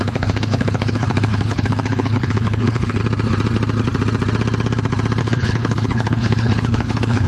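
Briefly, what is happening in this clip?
Drag-race motorcycle's engine running loudly at a steady pitch, held without a break.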